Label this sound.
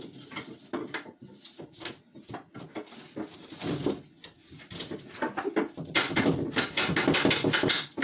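drywall fastening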